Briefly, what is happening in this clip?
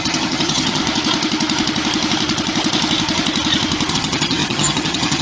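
Small engine of a grabagan rice-threshing machine running steadily with a fast, even beat.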